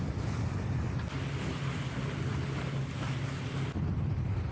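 Wind buffeting the microphone and water washing along the hull of a Dufour 560 sailing yacht under way, heard as a steady low rumble under a hiss.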